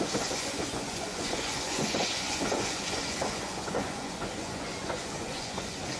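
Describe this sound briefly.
Steam train passing close by.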